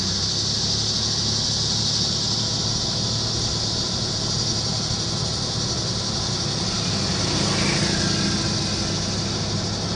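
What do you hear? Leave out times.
Cicadas buzzing in a loud, steady, high-pitched chorus, over a low steady hum.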